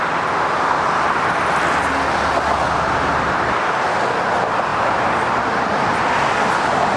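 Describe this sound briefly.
Steady road-traffic noise from vehicles crossing the Brooklyn Bridge roadway, an even continuous rush with no breaks.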